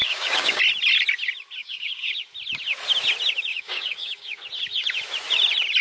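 A flock of young brown chickens peeping and chirping nonstop, many short high calls overlapping, with a few brief bursts of rustling in between.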